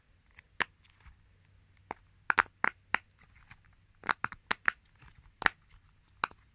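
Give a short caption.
Round silicone pop-it fidget toy, its bubbles pressed through one after another by fingers: a run of short, sharp pops, irregularly spaced and often in quick groups of two to four.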